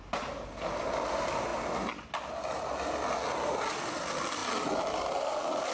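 Skateboard: a sharp clack of the board hitting the ground, then its wheels rolling steadily over asphalt. A second sharp clack comes about two seconds in.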